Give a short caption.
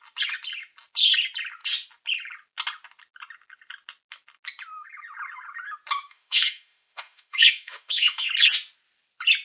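Budgerigars chattering: a steady stream of short, sharp chirps and squawks, with a few brief lulls.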